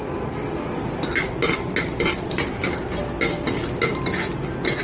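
Fenugreek seeds frying in a spoonful of hot mustard oil in a pressure cooker, sizzling steadily as they start to roast. From about a second in, a spoon stirring them clinks and scrapes against the cooker's metal bottom, a few sharp clicks a second.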